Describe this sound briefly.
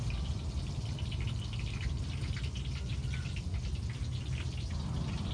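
Steady low background rumble with faint scattered small clicks and ticks.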